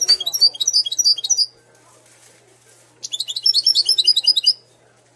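Moroccan goldfinch singing: two bursts of rapid, high twittering notes, each about a second and a half long, with a pause of about a second and a half between them.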